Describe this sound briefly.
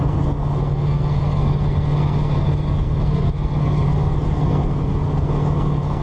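1995 Ford F150's 302 V8 exhaust droning steadily as the truck cruises at an even speed, picked up close to the exhaust by a camera mounted low on the truck's side.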